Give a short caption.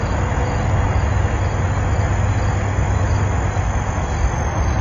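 Crickets chirping in a steady chorus, a high trill with an evenly pulsing chirp, over a low steady rumble.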